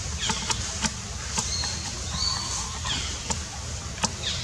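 Outdoor ambience: a steady low rumble with a handful of short, high, falling chirps and sharp clicks scattered through, and a brief high whistle-like tone about halfway.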